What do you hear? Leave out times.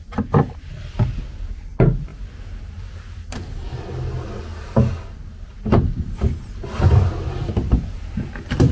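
Wooden writing bureau's drawers and drop-front lid handled by hand: sliding scrapes and a series of sharp knocks and clicks of wood on wood.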